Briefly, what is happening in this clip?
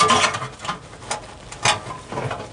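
Irregular metallic clicks, taps and clatter of tools, screws and sheet-metal cooker parts being handled while an electric oven's thermostat and capillary tube are refitted, with stretches of rubbing and rustling between them.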